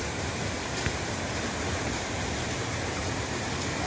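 Steady rushing of a flooded, swollen river, with a low rumble of wind on the microphone.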